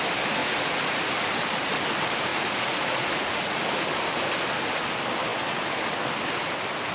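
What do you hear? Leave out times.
Steady running of a trout river's water, an even rushing noise with no distinct events.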